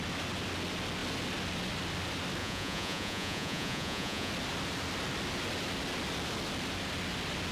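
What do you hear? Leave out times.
Small plane in flight: a steady rush of wind with the even drone of its engine and propeller underneath, picked up by a camera mounted on the wing.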